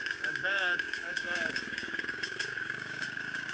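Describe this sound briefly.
Suzuki RM250 two-stroke dirt bike engine running at low revs while ridden slowly, heard from the rider's helmet camera, with a couple of brief rises in revs.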